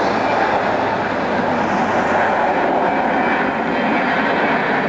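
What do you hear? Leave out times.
Jet noise from a Boeing T-43A's two Pratt & Whitney JT8D low-bypass turbofans as it climbs out after takeoff.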